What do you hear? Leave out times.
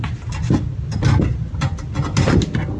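A kitten's claws scratching and scrabbling on a panel as it climbs, a string of irregular scrapes and taps.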